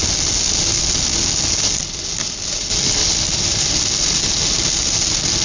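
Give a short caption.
Heavy rain hitting a car's roof and windshield over tyre and road noise, heard from inside the car at highway speed.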